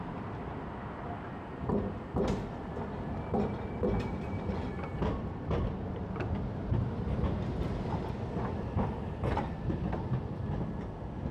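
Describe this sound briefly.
Trams on street track.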